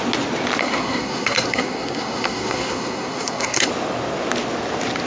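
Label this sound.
clicks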